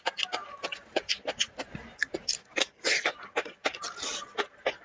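Close-miked eating sounds: a rapid run of wet mouth clicks and lip smacks from chewing chili-covered noodles, with slurps of noodles around the middle.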